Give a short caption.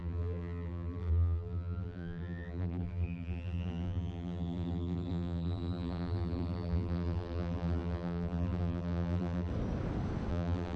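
Snowmobile engine heard from the rider's seat.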